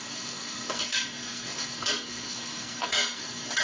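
A utensil scraping across the bottom of a metal baking pan, spreading tomato sauce in four short strokes about a second apart, over a steady low hum.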